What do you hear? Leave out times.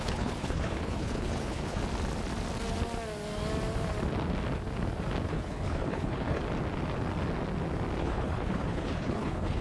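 Camera drone in flight.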